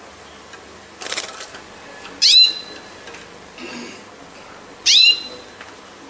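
Canary in a singing contest giving a brief buzzy rattle, then two loud, short, high whistled notes about two and a half seconds apart, each sliding quickly downward.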